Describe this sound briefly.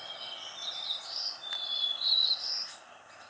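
A flock of white-crowned sparrows calling.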